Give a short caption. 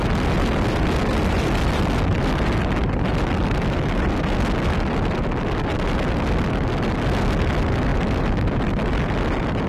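Wind rushing over the microphone of a moving car, a loud steady rumble and hiss mixed with road noise from the tyres and engine.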